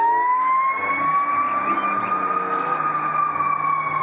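Fire engine siren winding up in pitch over the first second, then holding and slowly falling, as the rig pulls out of the station.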